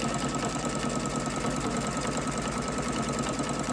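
Electric sewing machine with a walking foot fitted, stitching steadily at an even, rapid pace as it quilts straight lines through the layers of a quilt.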